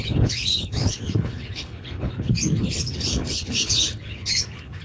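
Caged birds chirping, many short high calls overlapping. A few dull low knocks come in the first half.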